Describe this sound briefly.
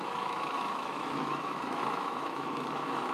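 Oreck Orbiter orbital floor machine running steadily as it scrubs carpet with a bonnet pad.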